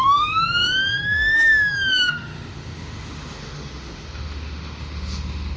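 Fire engine siren wailing: one falling, rising and falling sweep in pitch that cuts off suddenly about two seconds in. The truck then idles with a low rumble.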